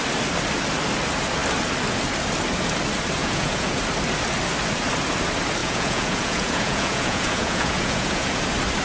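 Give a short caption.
Steady rain falling.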